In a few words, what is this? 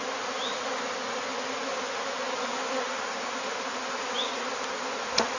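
honey bees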